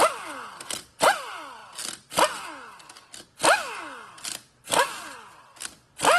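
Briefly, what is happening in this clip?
Cordless impact driver backing out the valve body bolts of a Toyota AB60E automatic transmission.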